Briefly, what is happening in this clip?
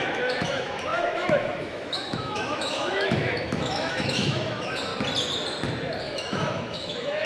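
Live basketball game sound in a large gym: a basketball bouncing on the hardwood court amid echoing voices of players and spectators.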